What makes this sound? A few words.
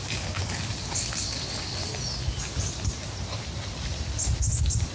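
horse hooves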